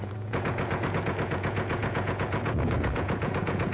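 Machine-gun fire: a fast, evenly spaced stream of shots, roughly ten a second, that pauses briefly at the start and then runs on, over a steady low drone.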